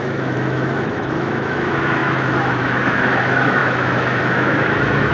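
Land Rover Defender 110's TD5 five-cylinder turbodiesel engine running steadily under load as the truck churns through deep mud ruts on 37-inch mud-terrain tyres.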